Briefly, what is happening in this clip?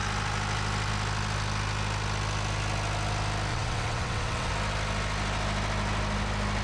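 Wood chipper's engine idling steadily at an even speed.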